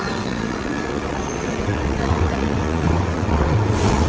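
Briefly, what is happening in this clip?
London Underground Piccadilly line train (1973 Stock) rumbling in a tube station, with faint high wheel squeals.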